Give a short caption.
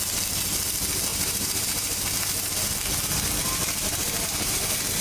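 Gas-shielded MIG welding arc, shielded with carbon dioxide, running continuously with a steady hiss as the welder lays a bead.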